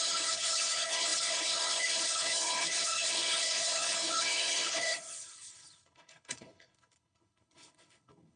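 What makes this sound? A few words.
power tool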